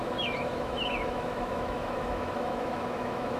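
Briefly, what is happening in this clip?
Steady mechanical hum at a fixed pitch over a low rushing noise.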